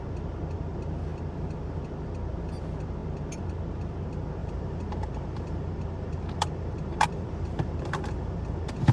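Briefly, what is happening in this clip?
Steady low engine hum heard inside a stopped car's cabin, with a few scattered sharp clicks and taps.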